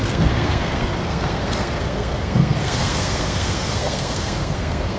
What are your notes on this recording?
Cranes unloading gravel from ship. splashing water. Sony MS mic. Binckhorst Mapping Project